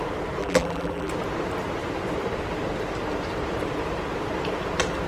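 Soft eating sounds of two people eating rice and fish curry by hand from plates, with a few sharp clicks about half a second in and twice near the end, over a steady hiss.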